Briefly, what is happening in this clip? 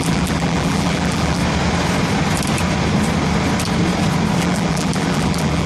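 Small scattered clicks and rattles of a wiring harness and its plastic clips being handled, over a steady low background hum.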